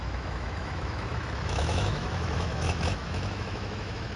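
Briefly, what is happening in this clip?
A procession of tractors drives past one after another, their diesel engines running in a steady drone that swells as each one passes.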